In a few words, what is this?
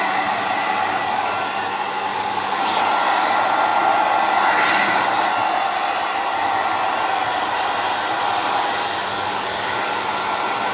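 hair dryer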